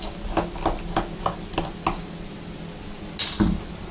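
Light clicks and taps from gloved hands handling a laptop's metal bottom case, about three a second, then one louder knock about three and a half seconds in.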